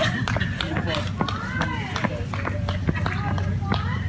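Running footsteps slapping on asphalt as a runner passes close by, about three steps a second, with faint voices of people further off.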